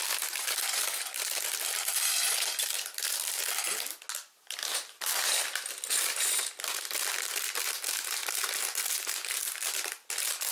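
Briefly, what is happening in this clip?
Thin plastic bags of small plastic building bricks crinkling as they are handled and cut open with scissors, with loose bricks clattering and clinking onto a ceramic plate. The sound goes on with many sharp clicks and a few short pauses.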